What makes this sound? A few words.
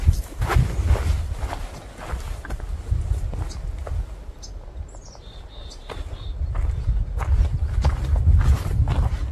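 stream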